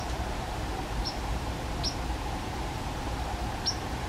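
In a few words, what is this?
songbird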